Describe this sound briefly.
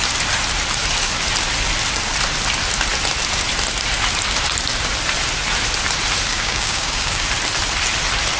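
Steady rain: an even hiss with a fine patter of drops that does not change.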